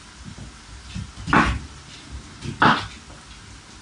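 Kitchen knife chopping through squash onto a wooden cutting board: two sharp chops about a second apart.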